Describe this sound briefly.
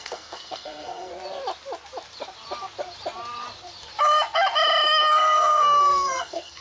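Chickens calling: hens clucking on and off throughout.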